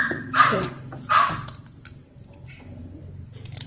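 A dog barking three times in quick succession, followed by a few light clicks of plastic toy parts being handled near the end.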